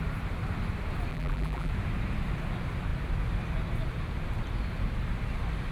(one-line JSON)
{"title": "Xinsheng Park - Taipei EXPO Park - walking in the Park", "date": "2014-02-15 14:38:00", "description": "walking in the Park, Birds singing, Aircraft flying through, Traffic Sound, Binaural recordings, Zoom H4n+ Soundman OKM II", "latitude": "25.07", "longitude": "121.53", "timezone": "Asia/Taipei"}